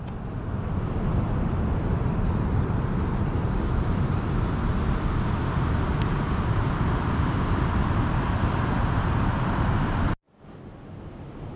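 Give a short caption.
Steady rushing of a fast, silt-laden river over rapids, a continuous roar with no distinct events.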